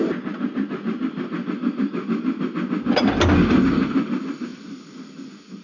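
Miniature steam engine pulling wagons: a fast, even rhythm of chuffs and rail clatter, with a louder clank and low rumble about three seconds in, then fading away.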